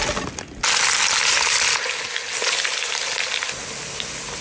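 Beef fat scraps dropped into a hot pot with a knock, then a loud sizzle for about a second. This is followed by a quieter steady bubbling and crackling as the fat renders out of the pieces.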